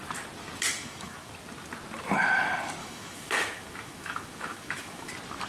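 Soldering-iron tip working on a polyethylene bottle while smearing down melted plastic weld: two sharp clicks about three seconds apart, a short scraping sound between them, and a few light ticks.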